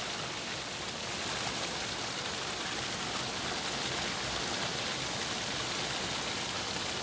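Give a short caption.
Stream water rushing steadily past a fish trap's bamboo poles, stones and net, a continuous even noise with no breaks.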